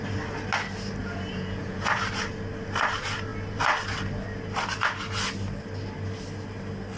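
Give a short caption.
Kitchen knife slicing tomato on a wooden cutting board.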